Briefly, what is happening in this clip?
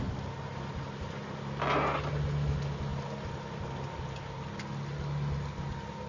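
Off-road 4x4's engine running under load as it drives through deep mud and water, with mud sloshing around the wheels.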